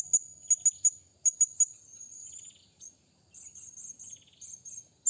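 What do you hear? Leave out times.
Blue-crowned hanging parrot (serindit) calling: shrill, very high-pitched chirps in quick runs, with a few sharper, louder notes among them.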